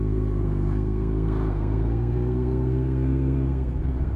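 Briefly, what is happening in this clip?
Yamaha R1's inline-four engine running as the motorcycle rolls slowly at low speed.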